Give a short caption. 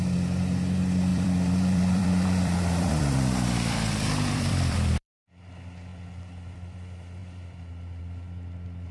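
Off-road vehicle engines in a series of cut-together clips. First an ATV engine revs up and down as it drives through standing water.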